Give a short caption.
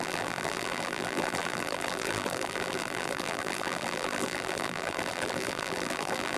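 Water rushing into a Beko WMY 71483 LMB2 front-loading washing machine during its rinse cycle, as the inlet valve opens and the water pours through the detergent drawer into the drum.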